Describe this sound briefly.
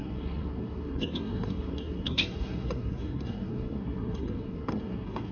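Scattered sharp knocks and short high squeaks over a steady low hum.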